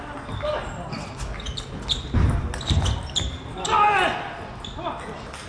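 Scattered sharp clicks of table tennis balls bouncing, echoing in a large hall. A voice speaks a few words about two-thirds of the way in.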